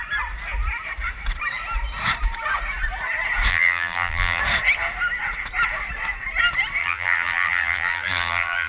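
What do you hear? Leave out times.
A yard full of sled dogs, huskies on the gangline and on their kennel chains, yelping and howling together in an excited chorus, the eager noise of a team waiting to run.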